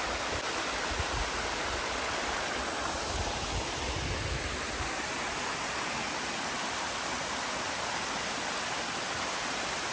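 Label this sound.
creek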